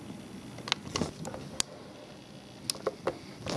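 Scattered light plastic clicks and taps from a plastic toy figure on a clear plastic display base being turned by hand, about nine in all; the loudest knock comes near the end.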